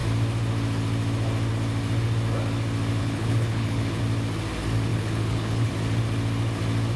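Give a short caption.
Honda CB 750's air-cooled inline four-cylinder engine running steadily, a loud even hum with no breaks.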